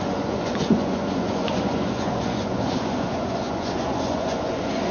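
A cloth rubbing polish onto the green plastic handle of an S&K screwdriver: a faint, steady scrubbing with a light tap about a second in.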